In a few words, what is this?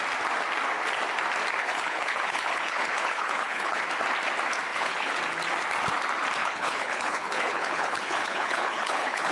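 applause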